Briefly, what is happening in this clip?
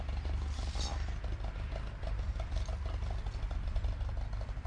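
An engine idling steadily.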